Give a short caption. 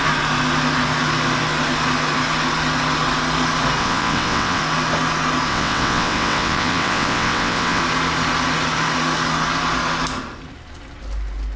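Countertop electric blender running steadily, blending a liquid, with a motor hum under a loud whirring.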